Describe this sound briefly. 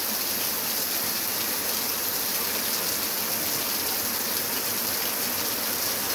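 Steady heavy rain falling on a wet paved courtyard: an even hiss with many small drop ticks.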